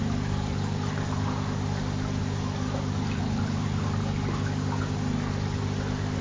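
Aquarium water circulating steadily through the filter, an even running-water sound with a low, steady hum underneath.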